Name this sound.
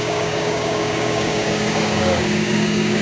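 model engine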